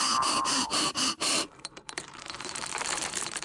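A person laughing in a quick string of bursts, about four a second, for around two seconds. Faint scattered clicks follow.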